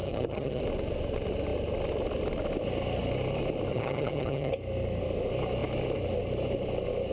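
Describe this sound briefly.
Suzuki V-Strom 650 motorcycle's 645 cc V-twin engine running steadily at low trail speed on a dirt track, with a few brief knocks along the way.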